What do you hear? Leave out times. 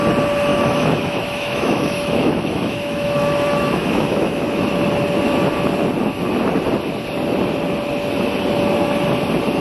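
Boeing C-17 Globemaster III's four Pratt & Whitney F117 turbofan engines running through touchdown and rollout.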